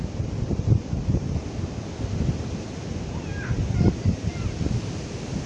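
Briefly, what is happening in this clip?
Wind buffeting the microphone in gusts, a low rumbling noise that rises and falls.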